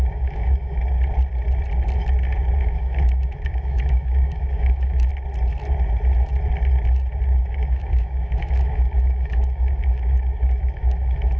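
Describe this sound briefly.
Steady low rumble of a fatbike's wide tyres rolling over packed snow, the vibration carried into a bike-mounted camera, with many small clicks and rattles scattered through it.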